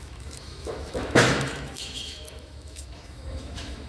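A single sharp knock about one and a half seconds in, over the steady low hum of a large store.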